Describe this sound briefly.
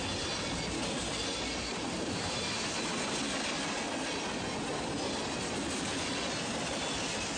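Freight cars of a long train (covered hoppers, tank cars and an autorack) rolling past close by: a steady rumble of steel wheels on rail, with repeated clicks as the wheels cross rail joints.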